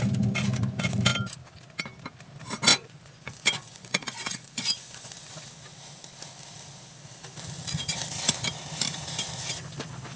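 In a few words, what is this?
cooking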